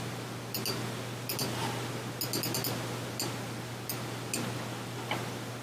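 Computer mouse buttons clicking, a dozen or so faint, sharp clicks, some in quick pairs and a run of several in a row about two and a half seconds in, over a faint steady low hum.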